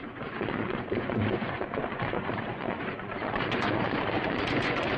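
Horses' hoofbeats: a rapid, uneven clatter over a steady hiss, growing louder and denser about three and a half seconds in.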